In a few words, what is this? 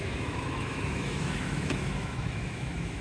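engine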